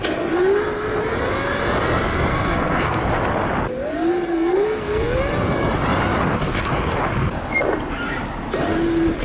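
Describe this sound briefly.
The electric motor of a Razor MX500 electric dirt bike whining, its pitch rising again and again as the bike speeds up and falling back when the throttle eases, with a few short spells at steady speed. Rushes of noise come and go over the whine.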